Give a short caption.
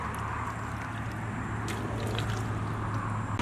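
Light splashing, squelching and dripping of muddy water as hands scoop small fish out of a shallow puddle.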